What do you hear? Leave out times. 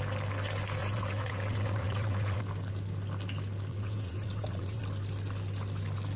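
A pot of chicken boiling on the stove, with a steady bubbling hiss over a constant low hum.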